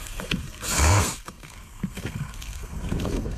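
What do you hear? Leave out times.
Wind buffeting the microphone over small waves lapping against the hull of a small fishing boat, with irregular light knocks and splashes.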